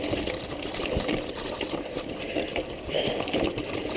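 Mountain bike rolling down a rocky singletrack: tyre noise on dirt and stone with frequent small knocks and rattles from the bike.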